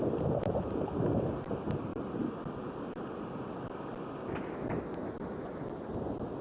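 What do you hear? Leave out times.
Wind blowing across a camcorder microphone.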